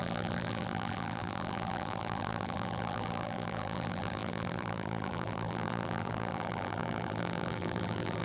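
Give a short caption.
Huron LU8 CNC travelling-column bed mill running with a steady machine hum made of several held tones over a hiss.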